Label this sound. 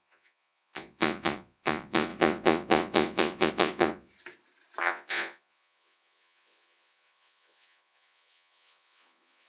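hammer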